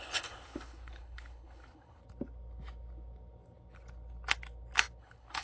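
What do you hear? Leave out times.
Plastic 3x3 puzzle cube being turned by hand.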